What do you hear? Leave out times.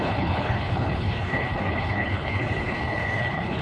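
Tail end of a CSX double-stack intermodal freight train rolling past and away, its wheel and car noise fading steadily. As the rumble dies down, a thin, steady high-pitched squeal from the wheels on the curve stands out.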